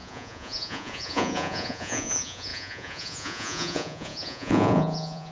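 A corrugated galvanized steel window well being set down with a loud metallic clang about four and a half seconds in, then ringing on with a steady hum for over a second.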